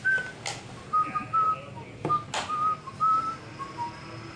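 A person whistling a tune of short notes, broken by a few sharp clicks. A faint steady hum sets in about three seconds in.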